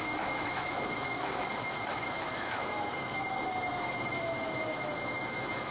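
JR Kyushu 885 series electric express train rolling past along the platform: wheels clacking over rail joints several times, with a steady high-pitched squeal throughout and a lower whine that falls in pitch through the middle.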